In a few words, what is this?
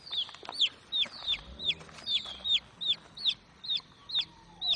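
chick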